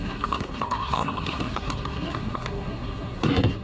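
Hot water poured from a jug into a glass, a steady splashing fill with a ringing tone from the glass. About three and a half seconds in comes one short, loud knock.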